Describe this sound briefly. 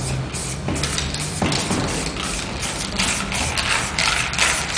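Aerosol spray paint cans hissing in rapid short bursts as paint is sprayed onto a wall.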